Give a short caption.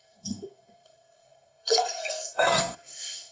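Water poured from a steel cup into a pressure cooker of cooked dal, splashing in several short pours.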